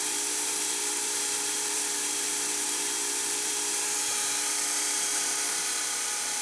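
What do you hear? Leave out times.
Okamoto OGM-820UST universal cylindrical grinder running with its internal-grinding (ID) spindle spinning at speed: a steady high-pitched machine whine made of several steady tones over a hiss.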